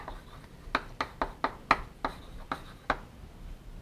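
Chalk tapping and scraping against a blackboard as it writes: a quick, irregular run of sharp clicks that stops about three seconds in.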